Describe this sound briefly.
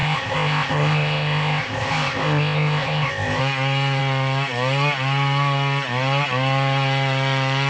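Large two-stroke chainsaw running at full throttle while cutting through wood, its pitch wavering as the chain bites.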